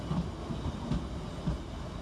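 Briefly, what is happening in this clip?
A Class 350 Desiro electric multiple unit running into the platform. Its wheels knock over rail joints in a clickety-clack rhythm that spreads out as the train slows, over a rumble and a high steady squeal.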